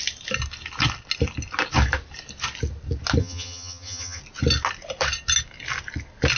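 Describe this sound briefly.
Hands kneading and squeezing clear slime with mixed-in eyeshadow and sequins: irregular wet squishes and crackles, with occasional clinks against the glass dish.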